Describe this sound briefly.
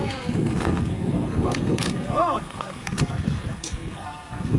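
People's voices talking and calling out, the words not clear, over a constant low rumbling noise.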